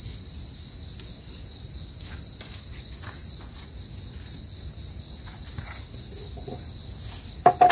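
A steady, high-pitched chorus of crickets and other night insects. Near the end, a quick cluster of sharp wooden knocks as bamboo sticks are handled and set down.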